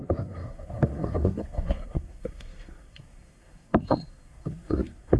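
Irregular knocks, taps and scuffs of footsteps and shuffling on loose chalk and flint rubble. A sharp knock about four seconds in is followed by a brief high squeak.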